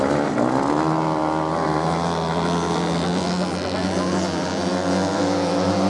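Several off-road racing motorcycle engines revving at once. One climbs in pitch about a second in as a bike accelerates, over a steady lower drone from the others.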